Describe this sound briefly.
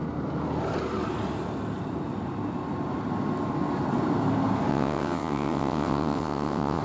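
Large diesel vehicles, a coach bus and heavy trucks, passing close on a road with their engines running over steady traffic noise.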